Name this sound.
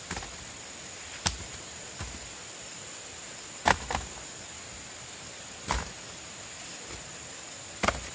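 chopping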